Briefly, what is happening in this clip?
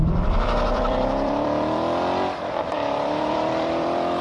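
Chevrolet Corvette C7 Stingray's 6.2-litre naturally aspirated V8 at hard acceleration, heard from inside the cabin. The engine note climbs and drops back again and again as it goes up through the gears.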